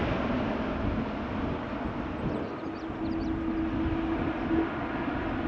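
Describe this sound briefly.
Boeing 777-300ER's GE90 turbofans on the landing rollout.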